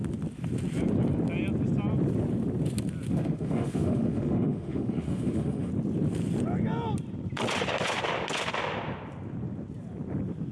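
Three shotgun shots in quick succession, fired at flushing quail, about eight seconds in, over steady low wind noise.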